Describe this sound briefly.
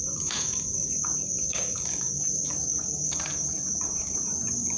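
A steady, high cricket trill, with scattered clicks and knocks from a pitbull puppy chewing raw meat and bone at its steel food bowl.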